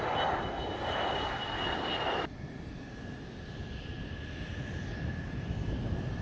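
Mitsubishi F-2 fighters' F110 turbofan engines running with a high, steady whine over jet noise. About two seconds in, the sound drops suddenly to a quieter, steady jet whine at a lower pitch.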